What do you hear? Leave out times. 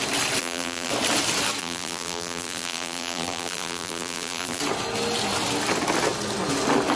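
Vacuum cleaner running over shag rugs, sucking up glitter, sequins and small hard debris that crackle and rattle through it in quick, uneven clicks over the steady rush of the suction and a faint motor whine.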